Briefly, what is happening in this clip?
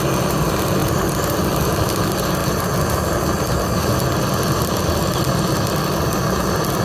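Butane gas torch flame running with a steady rushing hiss as it melts and sets fire to a plastic toy lorry.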